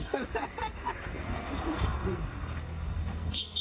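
A motor vehicle passing on the road, its low engine rumble growing through the second half, with two short high beeps near the end.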